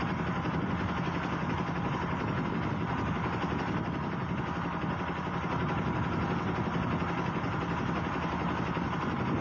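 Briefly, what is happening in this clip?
A motor boat's engine running steadily under way, a constant drone with a low steady tone, with a few brief clicks scattered through.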